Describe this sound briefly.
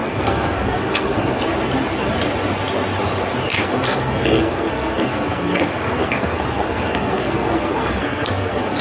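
Eating rice and dal by hand: wet chewing and mouth sounds, fingers squishing and mixing rice on the plate, with a few short sharp clicks.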